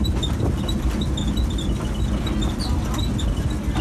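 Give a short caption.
Passenger train car running along the track, heard from on board: a steady low rumble with light clicks and faint high squeaks from the wheels and car.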